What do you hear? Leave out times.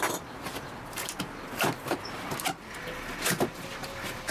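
Cardboard shipping box being opened by hand: irregular sharp scrapes, taps and crackles as the packing tape is cut and peeled and the cardboard flaps are pulled open.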